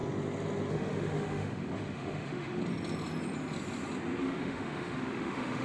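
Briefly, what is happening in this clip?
Cocotaxi's small motor running, heard from inside its open cab.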